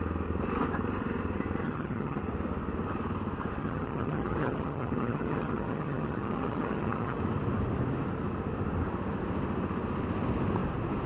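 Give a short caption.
Motorcycle engine under way at speed.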